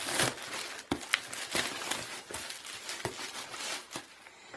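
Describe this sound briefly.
Black plastic courier bag crinkling and crackling as it is pulled back off a cardboard box.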